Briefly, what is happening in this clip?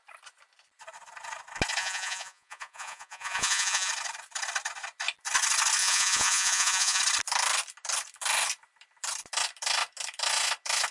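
Hand tools cutting a center lap joint in a wooden board.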